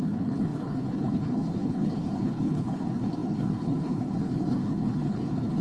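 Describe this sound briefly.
Air fryer's fan running steadily.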